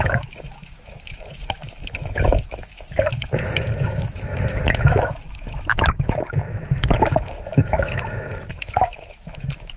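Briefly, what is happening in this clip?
Water sloshing and gurgling with scattered splashes, broken by many irregular sharp clicks and knocks.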